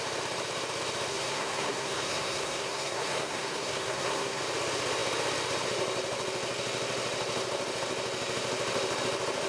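Small single-cylinder petrol engine running steadily, belt-driving a Ford car AC compressor.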